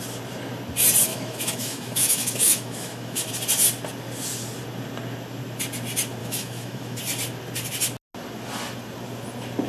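Sharpie permanent marker writing on a painted wall: a series of short, faint, scratchy pen strokes as a signature and date are written. A low steady hum runs beneath.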